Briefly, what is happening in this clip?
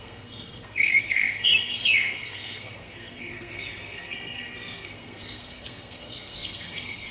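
A songbird singing.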